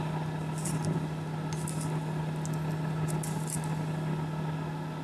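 A few faint clicks and taps as a small brass model steam engine frame with its crankshaft and flywheel is handled and turned on paper, over a steady low hum.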